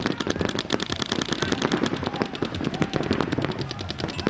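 Rapid paintball marker fire: a dense, continuous stream of sharp shots from several markers at once, with no pause.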